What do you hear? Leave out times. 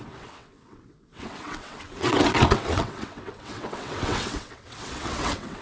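Cardboard box being opened by hand.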